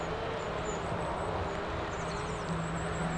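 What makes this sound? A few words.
shotgun echo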